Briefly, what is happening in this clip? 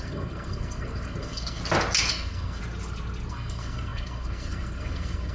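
Engine oil draining in a thin stream from the oil pan's drain hole and dripping into a catch pan. Scattered clicks and knocks come from tools working the oil filter housing loose.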